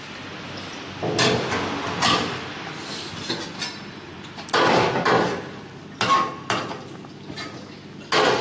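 Metal künefe pan knocking and clinking against the stove as it is turned over a low flame. About seven separate knocks ring briefly, the loudest about halfway through and one near the end.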